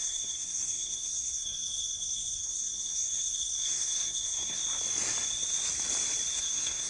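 Chorus of night insects trilling steadily in two high, unbroken tones, with faint rustles in the second half.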